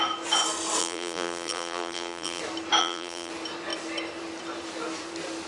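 A short slurp of thick tsukemen noodles about half a second in, then chopsticks clinking lightly against a porcelain bowl several times, the sharpest clink about three seconds in.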